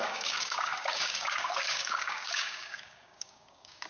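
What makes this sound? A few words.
mussel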